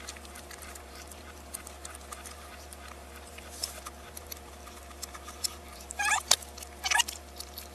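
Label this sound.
fork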